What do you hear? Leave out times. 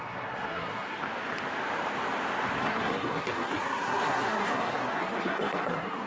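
Outdoor street ambience: wind on the microphone and passing road traffic, rising and falling in several swells.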